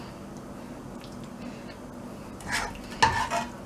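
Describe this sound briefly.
Spatula stirring and tossing vegetable Manchurian balls in thick sauce in a pan, with short scrapes and clinks against the pan.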